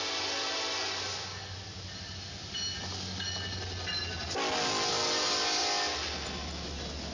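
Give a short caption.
Union Pacific diesel locomotives approaching and passing at speed, blowing their multi-chime air horn in three blasts.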